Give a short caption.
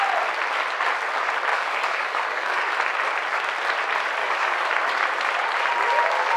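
Theatre audience applauding steadily during a curtain call.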